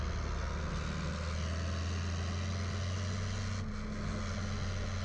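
John Deere 4230 tractor's six-cylinder turbocharged diesel running steadily under way, heard up close from the open operator station.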